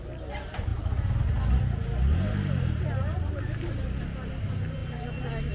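Busy market street: passersby talking close by, over the low rumble of a motor vehicle, loudest about two seconds in.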